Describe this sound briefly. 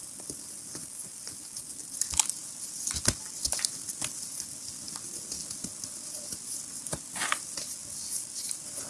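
Gym chalk reforms crumbling and crunching in bare hands, the powdery crumbs pattering back onto a heap of chalk rubble. The crackles are irregular.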